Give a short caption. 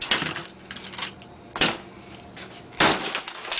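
Hammer blows smashing a refrigerator ice maker module: about nine sharp hits at uneven spacing, each with a crack and rattle of breaking parts.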